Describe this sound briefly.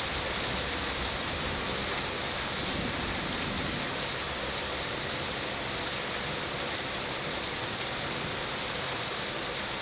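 Rain falling steadily on roofs during a thunderstorm, slowly easing in loudness.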